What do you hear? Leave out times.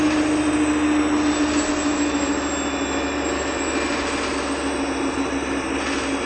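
Interior sound of a Wright Pulsar 2 single-deck bus on a VDL SB200 chassis under way.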